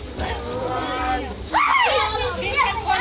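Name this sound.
voices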